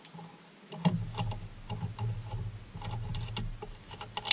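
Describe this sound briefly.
Steel tap wrench and tap being handled at a bench vise: small irregular metallic clicks and clinks as the tap is fitted and the wrench set on the copper bar.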